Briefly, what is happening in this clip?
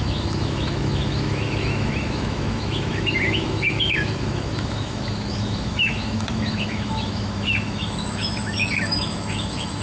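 Red-whiskered bulbuls calling in the tree canopy: short chirps and whistles scattered throughout, with a brief rustling burst late on.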